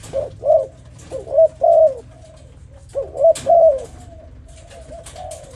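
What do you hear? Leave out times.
Young spotted dove of the 'Malaysia' cooing strain calling over and over.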